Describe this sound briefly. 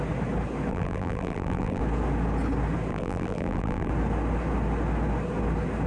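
Steady cabin noise of an Airbus A319-111 in flight: the CFM56 engines and airflow make a constant roar.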